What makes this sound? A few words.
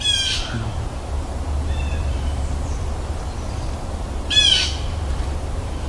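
animal call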